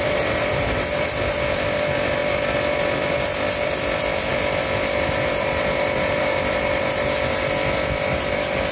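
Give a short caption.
Pressure washer running steadily, its motor and pump giving a constant hum with a higher whine, while the water jet hisses against the coil of a split air conditioner's indoor unit during a jet cleaning service.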